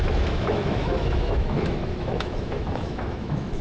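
Escalator running: a steady low rumble with scattered light clicks and knocks.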